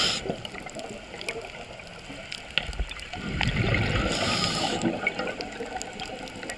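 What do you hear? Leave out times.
A scuba diver's breathing through the regulator, heard underwater.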